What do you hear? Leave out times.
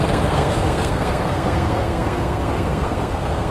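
Steady low rumble with a hiss of wind, with no distinct events and no change in level.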